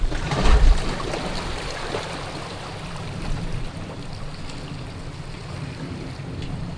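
Wind buffeting the microphone, with a stronger gust about half a second in, over small waves washing against the shoreline rocks.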